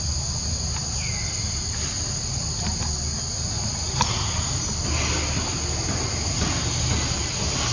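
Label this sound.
insects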